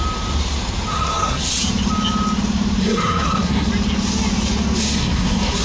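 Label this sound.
fire engine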